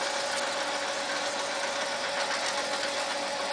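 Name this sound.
turret lathe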